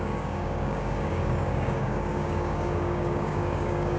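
Steady low hum of a small motor, with faint constant tones and no change throughout.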